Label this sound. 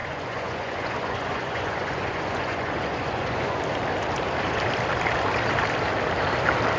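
running water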